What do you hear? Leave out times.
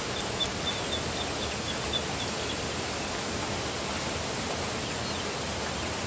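Steady, even rushing outdoor noise, like running water or wind.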